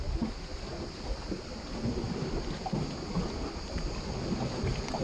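Wind rumbling on the microphone over a steady hiss, with a few faint taps and clicks as pliers work the hook out of a grouper's mouth.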